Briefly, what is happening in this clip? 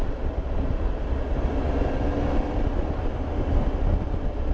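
Triumph Tiger Explorer 1200's three-cylinder engine running at road speed, heard from on board with wind rushing over the microphone.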